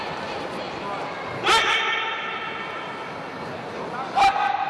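Sanda bout: two sharp smacks of strikes landing on a fighter, about two and a half seconds apart, each followed by a short shout, over the murmur of an arena crowd.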